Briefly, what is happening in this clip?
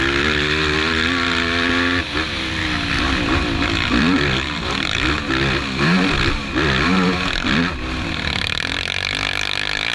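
Sport quad's engine heard close up from on board, revving up and backing off again and again under hard riding.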